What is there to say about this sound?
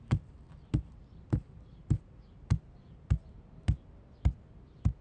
Sound effects > Natural elements and explosions
Smashing biscuits on the floor with a rock - MS RAW
Subject : Me smashing some biscuits on the floor. I wanted to record birds and thought it be a way to get the close to the mic. I didn't really use the bird recording, but I got this at least. Date YMD : 2025 04 01 Location : Saint-Assiscle France Hardware : Zoom H2N MS raw Weather : Processing : Trimmed and Normalized in Audacity.
buiscuits, crushing, H2N, MS, MS-RAW, Pounding, rock, smash, smashing, stone, Zoom